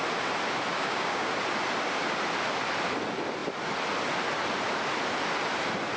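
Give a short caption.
A large waterfall's heavy water pours down in an even, steady rush.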